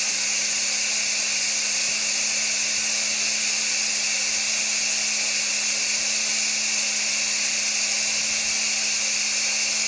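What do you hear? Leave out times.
Electric motor of an upholstery-cleaning machine running steadily: a constant high whine and hiss over a low hum.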